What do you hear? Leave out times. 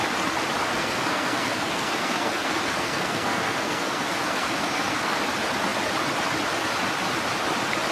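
Small creek cascade falling and splashing over rocks, a steady, even sound of running water.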